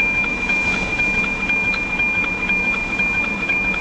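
NOAA weather satellite APT signal heard through an SDR receiver's narrow-FM audio: a steady high whistle-like tone with a regular ticking of line-sync pulses, over background hiss as the signal approaches full quieting.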